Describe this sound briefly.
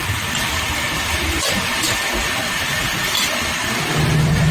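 Steady hiss with a few light clicks of a small steel bowl being handled and set down on a metal pot lid, three in all.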